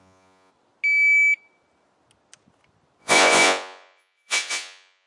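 Shot timer's start beep, one half-second high tone, followed about two seconds later by AR-15 rifle shots fired in two quick groups about a second apart.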